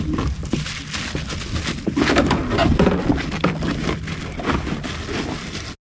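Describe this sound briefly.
Irregular knocks, clicks and rustling scrapes of gear being handled aboard a plastic fishing kayak.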